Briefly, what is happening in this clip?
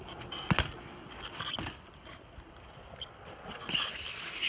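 BMX bike riding on smooth concrete: tyres rolling, with several sharp knocks of the wheels and frame coming down.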